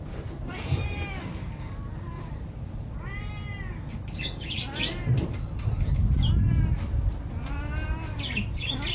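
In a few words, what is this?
cat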